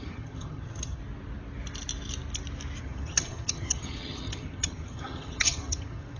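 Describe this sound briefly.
Detachable Rino kitchen shears being put back together.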